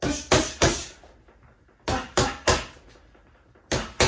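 Punches landing on a Quiet Punch doorway-mounted punching bag: two quick one-two-three combinations (jab, cross, lead hook), each three thuds about a third of a second apart. The first comes just after the start and the second about two seconds in, with a further strike at the very end.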